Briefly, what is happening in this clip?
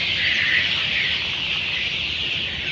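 Birds chirping in a steady, dense high-pitched chorus.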